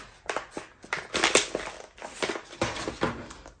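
Thin clear plastic packet crinkling and crackling in the hands as it is opened and a roll of washi tape is taken out, in a run of irregular sharp crackles.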